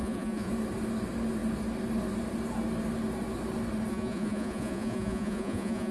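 Steady low mechanical hum with a constant pitch and a faint hiss above it, holding even throughout.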